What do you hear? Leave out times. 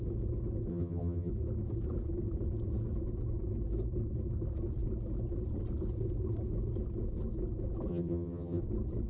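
Small outrigger fishing boat's engine running at a steady speed, a constant low rumble with no change in pitch.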